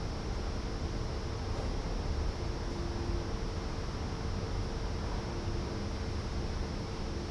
"Round midnight first day of students college closing in the time of COVID19" Soundscape
Chapter CXXII of Ascolto il tuo cuore, città. I listen to your heart, city
Sunday, August 2nd 2020, four months and twenty-two days after the first soundwalk (March 10th) during the night of closure by the law of all the public places due to the epidemic of COVID19.
Start at 00:55 a.m. end at 01:29 a.m. duration of recording 33’47”
The students college (Collegio Universitario Renato Einaudi) closed the day before for summer vacation.
About 30 minutes of this recording are recorded on video too (file name )
Go to previous similar situation, Chapter CXXI, last day of college opening